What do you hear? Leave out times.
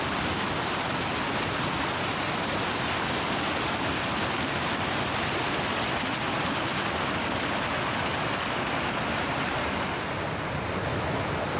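River rapids rushing over and between mossy boulders.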